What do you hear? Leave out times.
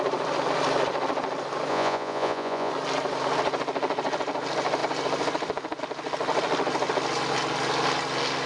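Robinson R44 helicopter running steadily in a hover close overhead, its rotor and piston engine making a loud, continuous rhythmic beat.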